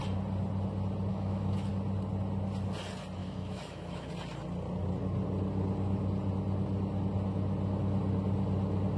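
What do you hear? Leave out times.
Yardmax wood chipper's gas engine running steadily.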